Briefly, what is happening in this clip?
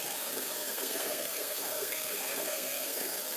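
Water running steadily from a bathroom tap, with a few light knocks of things being handled at the sink.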